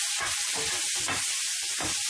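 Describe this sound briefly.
King prawns sizzling in butter, garlic and chili in a frying pan, a steady hiss.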